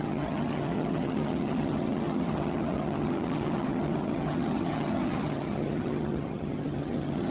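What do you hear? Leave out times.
Steady rushing noise of wind and sea, with wind buffeting the microphone and no distinct impacts.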